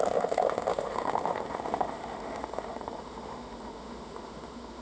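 Carbonated Surge soda poured from a can into a glass, splashing and fizzing. The pour is loudest over the first two seconds, then thins to a quieter fizz that fades away.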